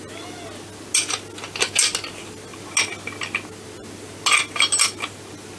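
Steel hand tools clinking: a 17 mm open-end spanner and a bearing-installer tool's threaded rod and lock nut knocking against each other as they are handled and tightened. Sharp clinks about a second in, twice around two seconds, once at three seconds, then a quick cluster of several between four and a half and five seconds.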